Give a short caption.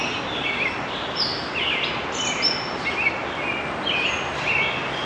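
Wild songbirds chirping, many short high notes in quick succession, over a steady background hiss of outdoor noise.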